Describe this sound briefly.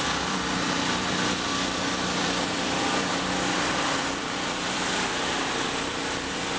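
An engine running steadily, a continuous hum that holds the same speed throughout.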